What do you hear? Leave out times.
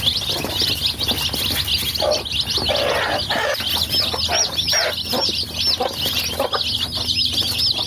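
Many young chicks peeping at once, a continuous chatter of overlapping high chirps.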